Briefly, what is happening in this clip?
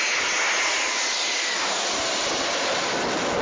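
Twin-engine jet airliner passing low overhead on landing approach.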